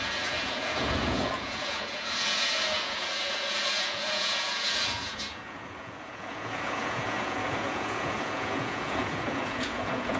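Chinese-made log debarking machine running: two ridged steel rollers turn a log between them, stripping off its bark with a loud, continuous mechanical noise. The noise eases briefly about two-thirds of the way through, then picks up again.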